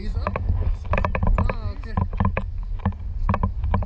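Wind rumbling on the microphone in paraglider flight, broken by many short, irregular sharp sounds and a brief rising pitched glide about one and a half seconds in.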